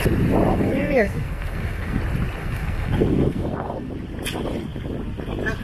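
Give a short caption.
Wind noise on the microphone over water splashing as a cast net is hauled in by hand and gathered from shallow river water.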